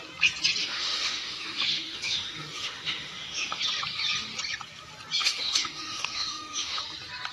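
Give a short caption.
Small birds chirping.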